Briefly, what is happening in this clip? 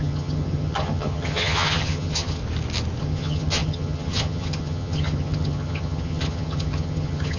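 Two people biting into and chewing tough Ring Pop gummy candy.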